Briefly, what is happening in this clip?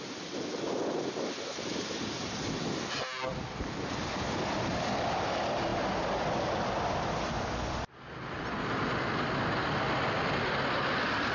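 Scania V8 diesel trucks on the road.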